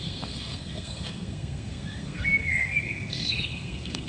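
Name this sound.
bird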